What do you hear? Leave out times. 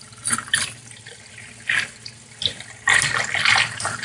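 Tap water in a beaker being churned by a magnetic stirrer's spinning stir bar. A few short scattered sounds come first.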